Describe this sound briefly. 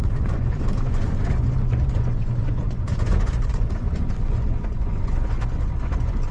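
Heavy truck's diesel engine running steadily as it drives a rough dirt track, a loud low drone, with a couple of short rattles from the truck.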